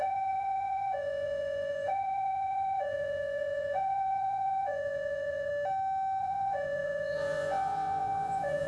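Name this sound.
level crossing alarm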